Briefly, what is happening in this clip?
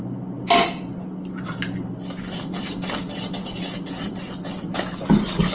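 Baking prep in a stainless steel mixing bowl.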